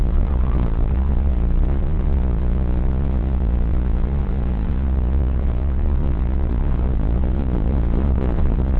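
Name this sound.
drone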